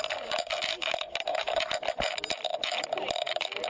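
A collar-mounted GoPro camera housing rattling and knocking in quick, irregular clicks as the Great Dane wearing it moves.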